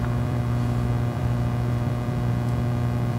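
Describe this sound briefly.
Steady electrical mains hum with a low buzz and its overtones, unchanging throughout, with a few faint ticks.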